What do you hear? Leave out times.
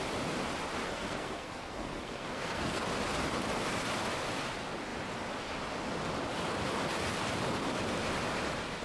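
Small waves breaking and washing up a sandy beach.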